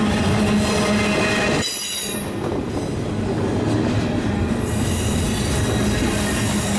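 Double-stack intermodal well cars rolling past, steel wheels running on the rails with a steady rumble. A short high-pitched wheel squeal comes about two seconds in.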